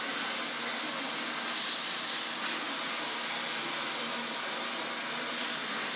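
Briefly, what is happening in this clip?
A steady, loud rushing of air, like a blower or extractor running.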